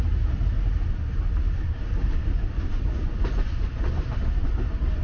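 Passenger train carriage in motion, heard from inside the compartment: a steady low rumble with a few faint scattered rattles.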